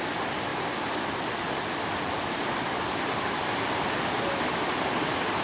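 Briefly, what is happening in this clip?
Kurokuma Falls, an 85-metre waterfall, rushing steadily.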